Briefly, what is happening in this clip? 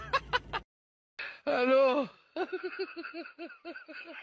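A car engine running, heard from inside the cabin.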